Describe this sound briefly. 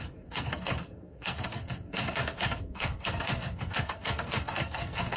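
A 1966 Olympia Socialite manual portable typewriter being typed on.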